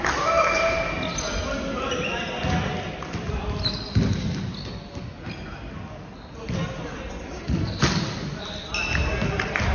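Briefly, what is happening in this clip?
Volleyball players' voices in a large gym hall, with sneakers squeaking in short high chirps on the wooden court and a volleyball bouncing and being hit now and then.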